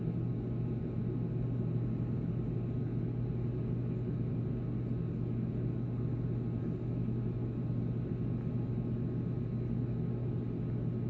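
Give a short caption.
Reef aquarium pumps running with a steady low hum and a faint even hiss.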